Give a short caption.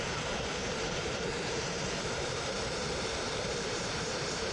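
Dustless (wet abrasive) blasting nozzle spraying crushed-glass media at a brick wall, a steady loud rushing hiss as it strips cement-based masonry paint off the brick.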